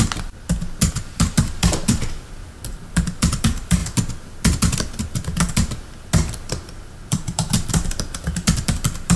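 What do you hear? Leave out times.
Computer keyboard typing: quick runs of keystrokes broken by a few brief pauses.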